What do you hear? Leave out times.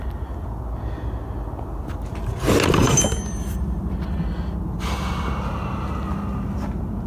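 Handling noise.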